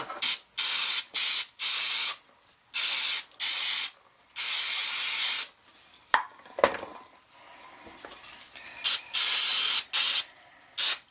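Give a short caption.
Metal burner parts and tools clicking and rattling as an oil burner is taken apart.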